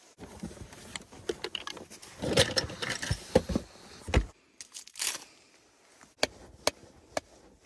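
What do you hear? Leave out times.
A knife chopping vegetables on a wooden cutting board in repeated sharp taps, alongside rough scraping of a block of cheese over a metal grater.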